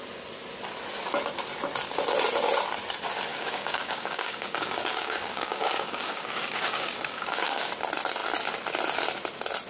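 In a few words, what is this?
slate pencils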